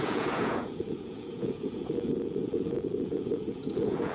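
Wind buffeting the microphone, a dense low rumble; a higher hiss above it drops away about a second in and comes back near the end.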